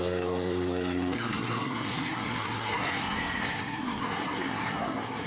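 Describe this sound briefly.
Single-engine propeller airshow plane flying low overhead under power, trailing smoke.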